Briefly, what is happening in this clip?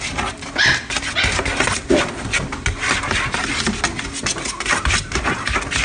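Long-haired dachshund puppy giving a few short yips.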